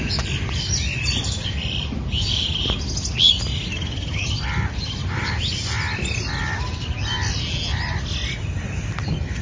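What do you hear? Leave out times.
Birds chirping and calling in the trees, many short overlapping chirps.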